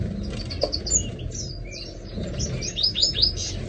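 Small birds chirping in short, high-pitched notes, ending in a quick run of falling chirps, over a steady low background rumble.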